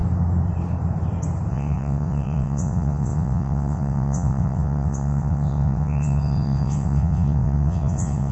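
Birds chirping, with short high calls repeating about every second and a half, over a steady low hum.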